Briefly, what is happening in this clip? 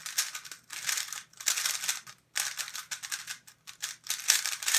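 A MoYu Weilong GTS3M Lite 3x3 speedcube being turned at speed.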